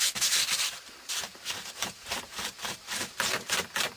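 Gloved hands sweeping snow off a snowmobile's hood, a run of quick brushing swipes that grow louder and sharper near the end.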